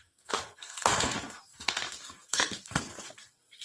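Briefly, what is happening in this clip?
A tightly taped cardboard parcel being cut and torn open by hand: an irregular run of ripping, scraping and rustling noises with short pauses between them.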